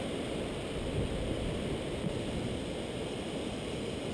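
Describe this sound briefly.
Steady rush of river water pouring over a low dam spillway.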